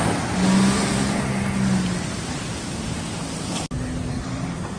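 Jet ski engine running at speed over open water, with the rush of spray and wind. The engine note climbs about a second in and holds steady. A sudden brief dropout comes nearly four seconds in, after which an engine goes on at a steady note.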